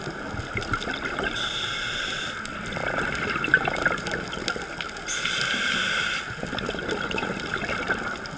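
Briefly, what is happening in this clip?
Scuba diver breathing through a regulator underwater.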